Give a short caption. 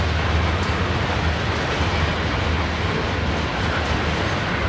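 Freight train of ore hopper cars rolling steadily past: a continuous low rumble with wheel and rail noise. A few faint short calls sound over it late on.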